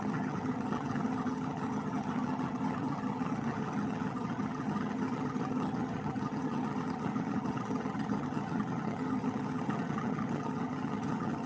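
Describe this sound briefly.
Evinrude 250 HP V8 two-stroke outboard motor running out of the water on a flushing hose.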